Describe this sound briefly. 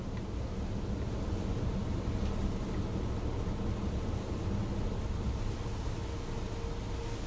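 Mitsubishi Fuso heavy truck's diesel engine running steadily at cruising speed, with a constant drone and heavy tyre and road rumble from driving on a wet expressway.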